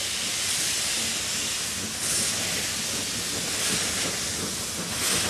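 Isle of Man Railway narrow-gauge steam tank locomotive starting away, with steam hissing throughout and a few slow, spaced exhaust beats about every second and a half.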